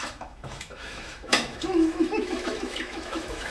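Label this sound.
running water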